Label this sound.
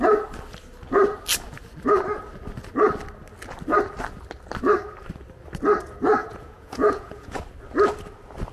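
dog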